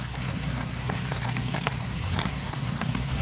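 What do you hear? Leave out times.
Light rain and dripping water outdoors: scattered drops ticking irregularly, over a steady low hum.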